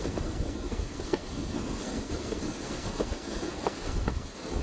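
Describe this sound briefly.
Passenger coaches running along the line, heard from an open carriage window: a steady rumble of wheels on rail with occasional sharp clicks.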